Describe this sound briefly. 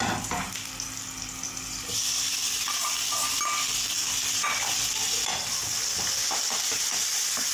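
Sliced onions sizzling in oil in a frying pan, with a spatula scraping and clicking against the pan.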